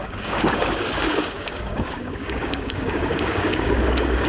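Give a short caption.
A kayak moving through the water: a single sharp click.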